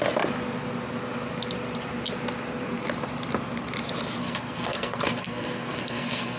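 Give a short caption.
Irregular clicks, taps and scrapes of a hand tool on bolts and of hard plastic engine-bay parts being handled.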